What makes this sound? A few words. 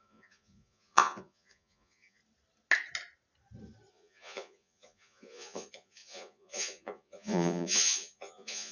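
spoon and bowl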